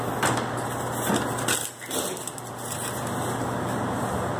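A few brief rustles and soft knocks of handling, about once every second in the first half, over a steady low hum.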